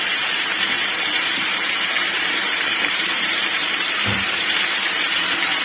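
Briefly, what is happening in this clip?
Spiced chicken pieces frying in oil in a nonstick pan, a steady sizzle.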